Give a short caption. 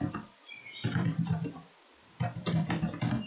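Typing on a computer keyboard.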